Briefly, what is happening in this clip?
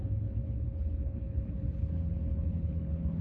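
Steady low outdoor rumble, the kind of traffic and wind noise an open-air phone recording picks up.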